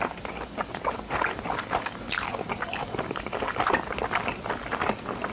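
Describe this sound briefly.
Close-miked chewing of a mouthful of pizza.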